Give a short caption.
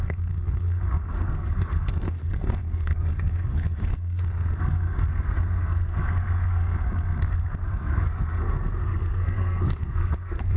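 Off-road motorcycle engine running steadily while riding a dirt trail.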